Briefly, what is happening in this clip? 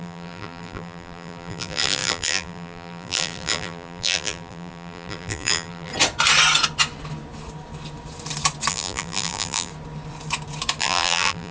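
A metal fork and a stainless steel potato ricer clinking and scraping against each other as boiled eggs are mashed and pressed through the ricer.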